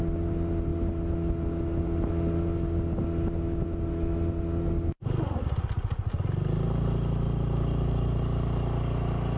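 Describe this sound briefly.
A small engine running steadily at an even speed.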